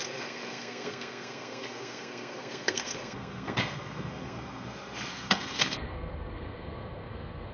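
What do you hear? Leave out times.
Metal icing spatula clinking and scraping a few times as a chocolate-iced cake is smoothed, over a steady kitchen room hum.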